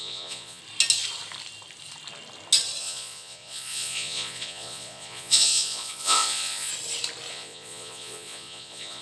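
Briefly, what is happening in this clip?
Egg curry simmering and bubbling in a metal kadai.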